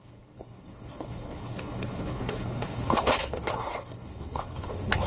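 Light clicks and rattles of a bobbin and a clear plastic bobbin cover being fitted and pressed into the drop-in bobbin area of a Singer 3827 sewing machine, with a few sharper snaps about three seconds in and again near the end, over a low steady hum.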